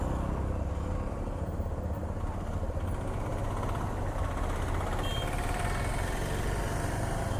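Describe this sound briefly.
Motorcycle engine running while riding slowly through traffic, with steady road and wind noise over the rumble.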